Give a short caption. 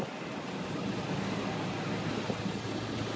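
Steady road and engine drone of a car driving at speed, heard from inside the cabin, with a low even hum under the tyre noise.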